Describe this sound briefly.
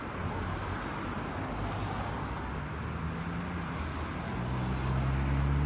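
Road traffic running by.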